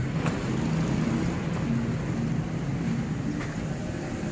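Steady low rumble of a running motor-vehicle engine, with a couple of faint clicks.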